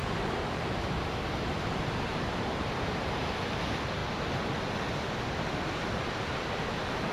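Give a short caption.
Ocean surf washing onto a sandy beach, a steady rushing with wind buffeting the microphone.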